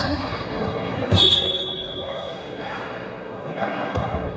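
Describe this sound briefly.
A basketball being dribbled on a hardwood gym floor during a game, with spectators' chatter echoing around the hall.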